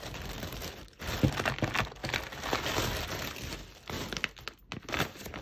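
Thin plastic bag crinkling and rustling as hands rummage in it and take out the last items, with a few light clicks.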